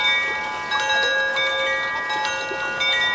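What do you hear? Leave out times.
Wind chimes ringing: many clear, sustained notes at different pitches overlap.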